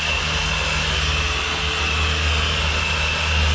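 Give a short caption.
Variable-speed rotary polisher with a wool buffing pad running against a fibreglass boat hull, working compound into the gelcoat.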